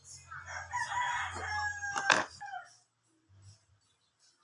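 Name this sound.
rooster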